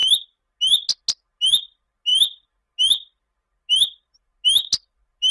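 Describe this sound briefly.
Common redstart calling.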